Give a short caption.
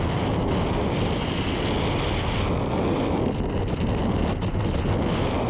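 Heavy wind buffeting on a helmet-mounted camera's microphone from a motorcycle riding at highway speed, a steady rushing noise that masks the engine.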